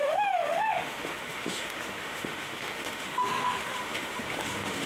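A single wavering bleat from the passing livestock in the first second, followed by a soft, even patter with scattered light ticks.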